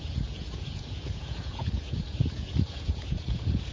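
Wind buffeting the microphone: a low rumble with irregular soft thumps that come more often in the second half, over water lapping at the pier.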